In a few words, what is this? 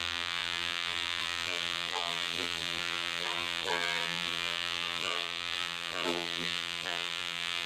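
stir-frying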